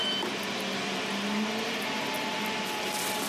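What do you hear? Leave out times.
Steady background hiss with a few faint clicks of a small metal clamp being handled.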